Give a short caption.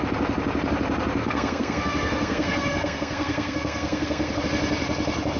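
A stationary engine drives a table circular saw, running steadily while the blade rips long planks of waru wood. The blade's high whine changes several times as cuts start and end.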